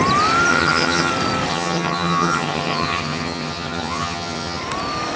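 Saito FG-60R3 three-cylinder 60cc petrol engine of a large radio-controlled model plane running in flight, fading just after a close pass. A series of whistled pitch glides, each rising and falling, sounds over the engine, along with short high chirps.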